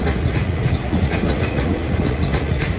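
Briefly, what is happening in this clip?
Indian Railways passenger train rolling past, with a steady rumble and the wheels clicking over rail joints in an even rhythm.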